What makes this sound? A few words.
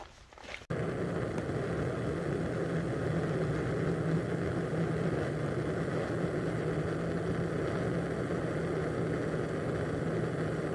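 rushing noise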